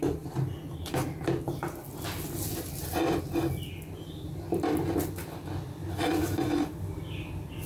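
Spatula scraping and knocking against a non-stick pan and a steel plate while a thick coconut barfi mixture is scraped out of the pan onto the plate: a series of irregular scrapes and knocks, the sharpest right at the start.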